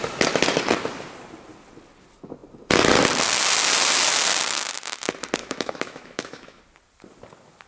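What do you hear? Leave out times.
Royal Class 'The Viking' 70-shot small-calibre firework cake firing its tubes in quick succession.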